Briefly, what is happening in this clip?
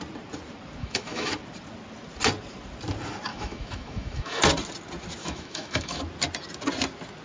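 Thin titanium camp wood stove being unpacked and assembled by hand: scattered sharp metal clicks and knocks as plates are lifted and clipped together.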